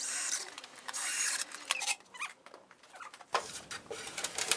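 Sliding doors of a wooden cabinet scraping along their grooves in two short strokes, then light wooden knocks and clicks as the cabinet is handled.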